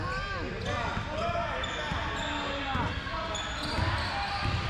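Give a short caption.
Youth basketball game in a gym: a basketball bouncing on the hardwood court, sneakers squeaking, and indistinct voices of players and onlookers carrying through the echoing hall.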